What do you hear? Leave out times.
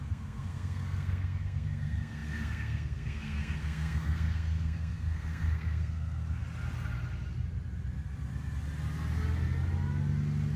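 A column of Yamaha FJR1300 sport-touring motorcycles riding past one after another, their four-cylinder engines running in a steady dense mass.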